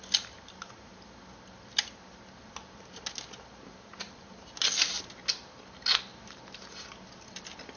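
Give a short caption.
Scattered sharp clicks and crinkles of a plastic surprise-egg capsule being gripped and pried at, with its foil wrapper rustling.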